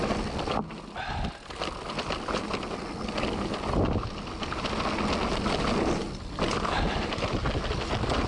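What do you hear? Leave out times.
Mountain bike riding down a wet trail: steady tyre noise with frame and drivetrain rattle, broken by sharp knocks over bumps, under gusting wind noise on the microphone.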